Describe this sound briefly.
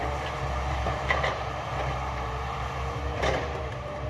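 Caterpillar hydraulic excavator working: its diesel engine runs under load with a steady hydraulic whine that wavers up and down in pitch as the boom and bucket move. Occasional clanks from the bucket and soil going into the dump truck bed.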